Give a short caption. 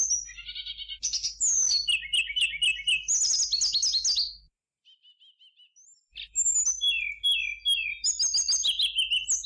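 Hill blue flycatcher (tledekan gunung) singing.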